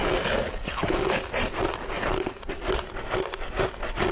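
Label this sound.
ice chewing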